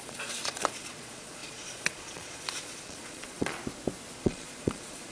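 Dry-erase marker writing on a whiteboard: faint scattered taps, turning into a quick run of short ticks and squeaks in the second half.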